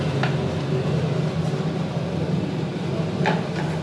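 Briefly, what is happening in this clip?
Steady low mechanical hum in a kitchen.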